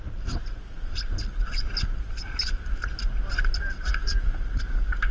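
Irregular squeaks and light ticks, several a second, from the harness hardware and the halyard working through the mast rigging as a crew member is lowered down a yacht's mast, over a steady low wind rumble.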